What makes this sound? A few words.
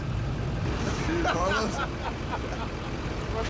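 truck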